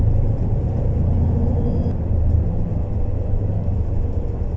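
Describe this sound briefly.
Inside a moving bus: steady low engine rumble and road noise as it drives along a highway.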